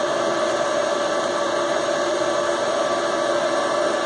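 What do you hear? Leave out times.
Electric arc welding on the metal tubing of a swingarm.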